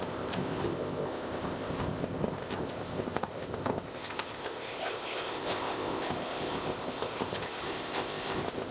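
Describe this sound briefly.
Open passenger wagons of a small railway rolling along the track: a steady rumble and rattle of wheels on rails.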